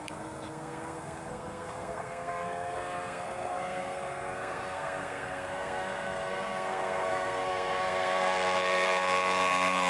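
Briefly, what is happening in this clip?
Radio-control P-40 warbird's Saito 1.00 four-stroke glow engine flying a pass.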